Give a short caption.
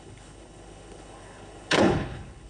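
A door.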